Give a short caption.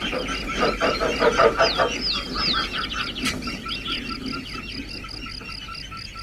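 Meadow ambience.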